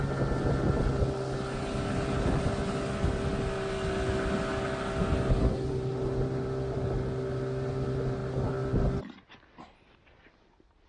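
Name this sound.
outboard motor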